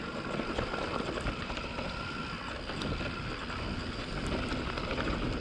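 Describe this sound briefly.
YT Capra mountain bike descending a dirt forest trail: a steady rumble of tyres rolling over packed dirt and roots, and the bike clattering over the bumps with many small knocks and clicks.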